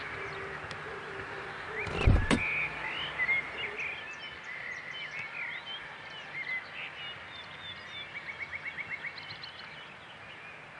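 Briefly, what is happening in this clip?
Outdoor ambience with small birds chirping and trilling faintly throughout.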